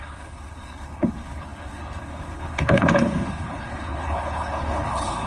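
Canoe paddle clattering down onto wooden decking boards: a light knock about a second in, then a louder clatter of several quick hits with a brief ring. A soft rustling follows.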